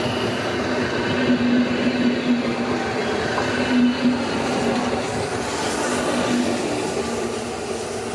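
Tren Central electric multiple-unit passenger train rolling along the track, its wheels rumbling with a steady hum and a few knocks around three and a half seconds in. The sound fades over the last few seconds as the train moves away.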